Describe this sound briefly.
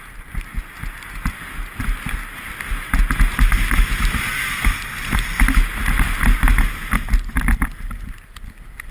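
Wind buffeting a GoPro action camera's microphone over the hiss and scrape of snow under a rider sliding downhill.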